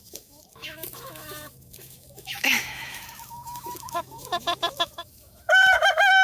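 Backyard hens clucking and making short calls, then a rooster crows near the end: one long, steady crow, the loudest sound here.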